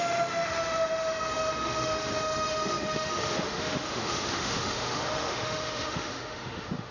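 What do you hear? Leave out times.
A double-stack intermodal freight train rolling past.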